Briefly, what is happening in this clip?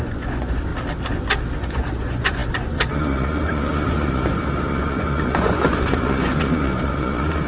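Steady low hum of a small tent ceiling fan running, with a few sharp, irregular ticks.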